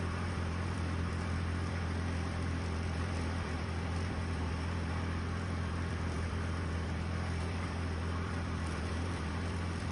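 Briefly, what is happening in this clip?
Tractor engine running steadily at constant speed, driving a belt-driven mower that cuts strawberry plants.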